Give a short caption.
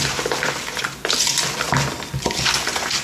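Wooden spoon stirring moist crushed-saltine cracker stuffing in a stainless steel mixing bowl, with irregular knocks and scrapes of the spoon against the metal as the milk is worked in.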